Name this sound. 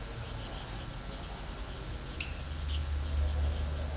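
marker pen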